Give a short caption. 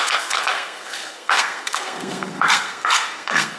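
Chef's knife mincing garlic on a plastic cutting board.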